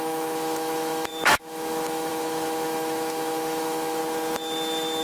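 Helicopter cabin noise heard through the intercom: a steady whine of several even tones over a hiss. A short click comes about a second in, and a thin high tone joins near four and a half seconds in.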